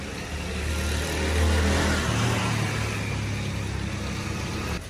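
An engine running, louder around one and a half seconds in, over a steady rush of noise; it drops away sharply near the end.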